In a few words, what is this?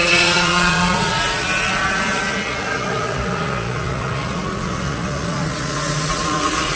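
go-kart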